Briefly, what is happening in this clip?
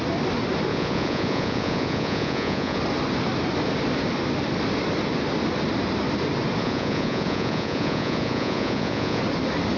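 The Devil's Throat (Garganta del Diablo) at Iguazú Falls.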